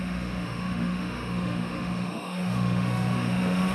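Satoh S650G tractor's four-cylinder gasoline engine running steadily as the tractor drives, growing louder as it approaches.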